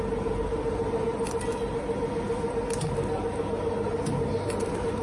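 Steady hum of a 25-ton vertical injection molding machine standing idle, with a few sharp clicks as scissors snip metal crimp terminals off their carrier strip.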